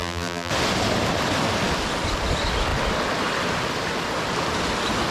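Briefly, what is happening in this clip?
Sea surf washing against a rocky shoreline: a steady rush of waves that swells and eases a little now and then.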